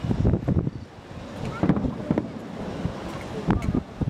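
Aerial firework shells bursting in the distance: several booms at uneven intervals over a low rumble.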